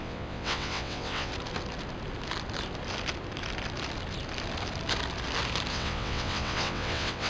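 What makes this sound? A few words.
plastic bag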